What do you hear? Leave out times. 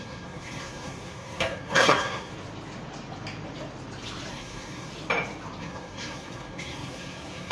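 Dishes and utensils being washed by hand at a kitchen sink.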